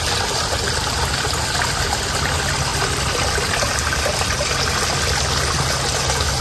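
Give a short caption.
Steady trickling and splashing of water from a small garden-pond fountain spray and a stepped stone waterfall falling into the pond.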